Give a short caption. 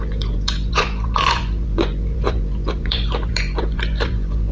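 Close-miked chewing and biting of a mouthful of chicken Maggi noodles, with many short wet clicks and smacks scattered throughout. A steady low hum runs underneath.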